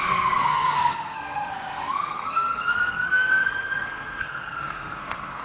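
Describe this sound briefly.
Emergency vehicle siren passing: an alternating two-tone siren grows louder.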